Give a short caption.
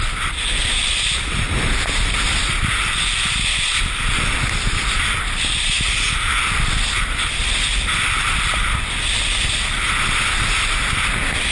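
Skis hissing and scraping over sticky, sun-softened snow during downhill turns.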